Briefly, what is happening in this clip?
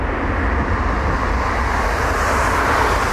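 Jet engines of an Airbus A380 airliner running with a steady, loud low rumble and a broad roar above it.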